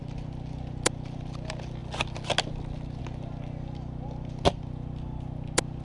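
Airsoft gunfire: about seven single, sharp cracks spread over the stretch, the loudest just after the start and another near four and a half seconds in, over a steady low hum.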